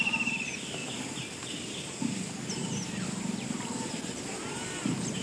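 Leopard giving low, rasping growls in drawn-out stretches of about two seconds each, one starting about two seconds in and another near the end. Birds chirp throughout.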